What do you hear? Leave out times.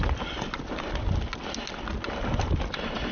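Mountain bike rolling over a rocky gravel trail: steady tyre noise on stones with frequent sharp rattling clicks from the bike over the rough ground.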